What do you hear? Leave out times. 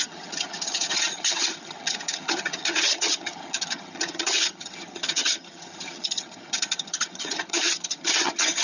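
Irregular metal clinks, rattles and knocks as scrap air-conditioner parts are handled and taken apart by hand on a truck tailgate, with no steady machine sound.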